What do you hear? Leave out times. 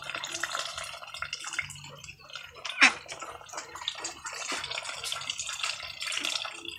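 A flock of domestic ducks dabbling and feeding, their bills rapidly clicking and slurping through wet feed and water in a constant wet, dripping clatter.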